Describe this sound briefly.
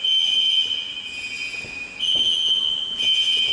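Building fire alarm system sounding.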